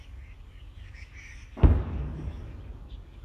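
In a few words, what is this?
birds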